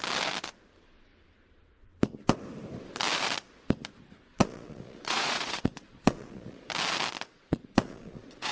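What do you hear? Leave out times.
Consumer fireworks battery (cake) firing shot after shot.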